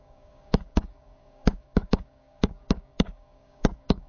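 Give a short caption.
Sharp computer mouse clicks, one for each key pressed on an on-screen TI-84 calculator emulator as a sum is keyed in. There are about sixteen clicks, mostly in quick pairs with short pauses between them.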